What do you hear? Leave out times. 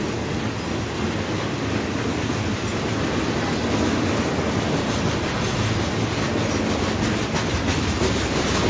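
Freight cars of a long mixed freight train rolling past: a steady rumble of steel wheels on rail, with clickety-clack as the wheels cross rail joints.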